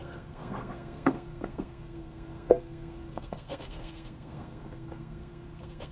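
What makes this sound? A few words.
paintbrush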